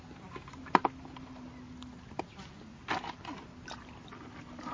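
Hands working in wet mud and handling plastic buckets: a few short sharp knocks and wet slaps over a faint steady low hum.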